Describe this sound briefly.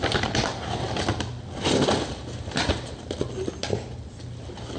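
Brown paper McDonald's takeout bag being handled and opened, the paper crinkling and rustling in irregular bursts.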